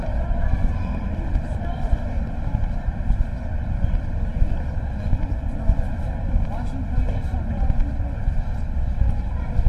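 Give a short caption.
Outdoor town-centre street ambience recorded while walking: a steady low rumble with faint voices of passers-by and occasional small clicks.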